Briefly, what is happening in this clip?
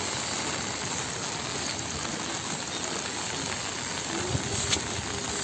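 Steady outdoor countryside ambience: an even hiss, with occasional soft low thumps.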